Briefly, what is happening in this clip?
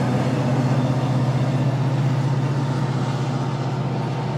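Diesel freight locomotive's engine running with a steady low hum and a rumble of train noise, slowly fading.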